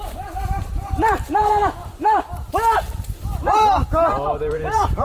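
People running through dry bush: uneven footfalls and a jostling rumble. Over them come quick runs of short, pitched voice calls, each rising and falling.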